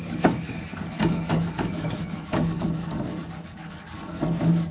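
Wire grill brush scraping back and forth across metal grill grates in a series of irregular strokes, cleaning the grates over hot charcoal before cooking.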